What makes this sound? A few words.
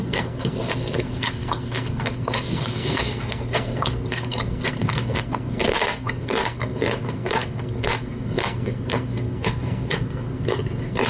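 chewing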